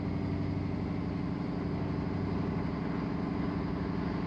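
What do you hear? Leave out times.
A boat's engine running steadily at cruising speed, a constant even drone, with water rushing along the hull.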